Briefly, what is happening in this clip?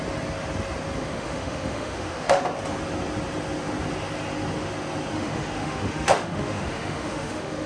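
Machinery running with a steady hum.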